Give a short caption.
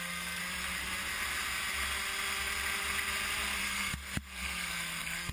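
Racing kart engine heard from on board at full racing pace.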